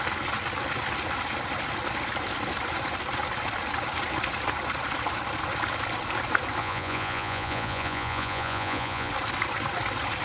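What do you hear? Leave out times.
Water pouring from an inflow pipe into a pool, splashing steadily.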